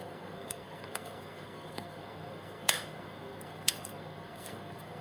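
Metal spoon and spatula clicking and scraping against a cake pan as batter is spread and scraped off. A few light clicks, with two sharper ones about a second apart in the middle.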